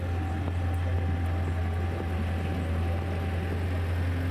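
Engine of a trackless road-train ride, a tractor unit on rubber tyres dressed as a steam locomotive, running steadily with a low hum as it drives slowly past.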